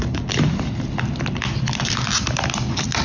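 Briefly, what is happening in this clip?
A foil trading-card pack is torn open and its clear plastic inner wrapping crinkled in the hands: a quick, uneven run of crackles and rustles.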